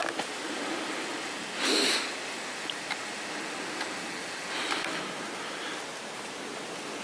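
A single sniff about two seconds in, over faint steady background hiss, with a few light clicks and one sharp click about five seconds in.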